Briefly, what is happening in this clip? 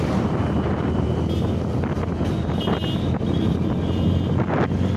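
Motorcycle engine running steadily while riding, with road and wind noise, and short horn beeps sounding several times through the ride.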